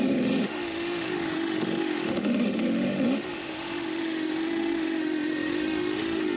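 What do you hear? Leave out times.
Kawasaki KDX200 two-stroke single-cylinder dirt bike engine being ridden, the engine note rising and falling as the throttle is worked.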